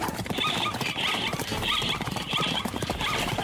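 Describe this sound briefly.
Zebra hooves knocking and scuffing in quick, irregular beats as the zebra struggles under a lion's attack.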